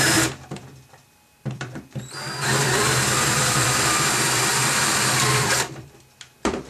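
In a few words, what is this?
drill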